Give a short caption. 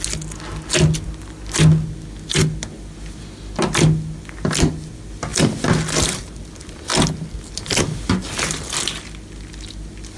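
Hands squeezing, folding and pressing a large mass of glossy slime mixed with floam beads.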